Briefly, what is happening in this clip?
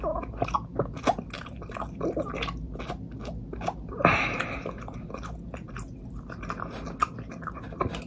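Close-up chewing and mouth sounds of someone eating, with many small wet clicks and smacks and a few short murmurs.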